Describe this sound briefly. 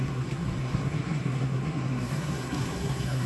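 A few sharp clinks of a glass pot lid and metal against a cooking pan.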